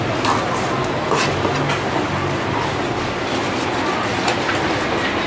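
A knife blade knocking and scraping on a wooden chopping block as a fish is cut. There are a few sharp knocks, the loudest at the very start and others at irregular moments, over a steady background noise.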